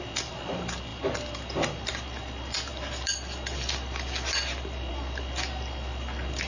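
Wooden chopsticks clicking against a bowl and mouth sounds of chewing food: many short, irregular clicks over a low steady hum.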